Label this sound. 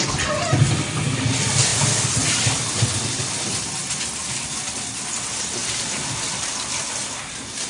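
shower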